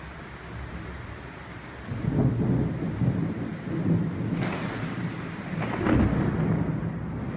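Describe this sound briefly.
Thunderstorm: steady heavy rain, with thunder.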